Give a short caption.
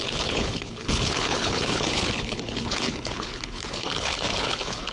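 Plastic bags crinkling and rustling while dry cat food is handled and poured out, with the kibble rattling into a tray.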